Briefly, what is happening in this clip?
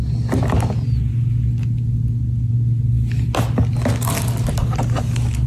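Packaging and unboxed tripod gear handled by hand: scattered rustling, crinkling and a few light knocks, over a steady low hum.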